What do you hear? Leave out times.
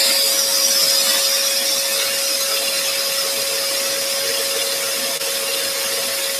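Scroll saw running, its blade cutting steadily through a board along a straight line, over the steady hum of a dust extractor.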